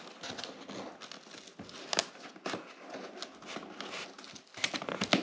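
Cardboard box flaps being prised up by hand against the metal clips that hold them shut: scraping, crinkling cardboard with irregular sharp clicks, busier near the end.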